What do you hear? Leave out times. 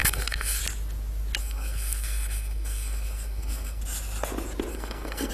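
Handling noise from a handheld camera being moved: rubbing and scratching on the camera body.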